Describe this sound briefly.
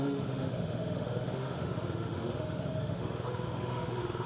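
A stand-up jet ski's engine running at speed close by, its pitch wavering up and down with the throttle over the rush of water and spray.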